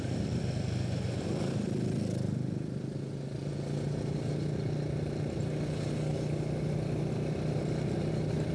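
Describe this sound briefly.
Vehicle engine running steadily on the move, with road noise.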